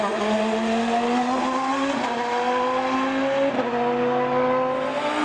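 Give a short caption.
Pescarolo LMP1's 5.5-litre Judd V10 racing engine accelerating hard through the gears: the note climbs and drops sharply at three upshifts.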